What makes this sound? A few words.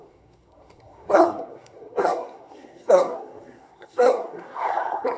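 dog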